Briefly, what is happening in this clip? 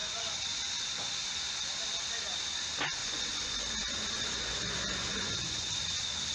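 Steady high hiss with a thin steady whistle-like tone in it, and low rumbles now and then.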